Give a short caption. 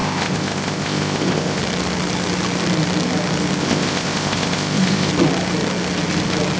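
Room tone dominated by a steady low hum, with a few faint clicks scattered through it.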